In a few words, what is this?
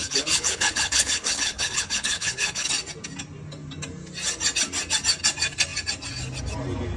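hand file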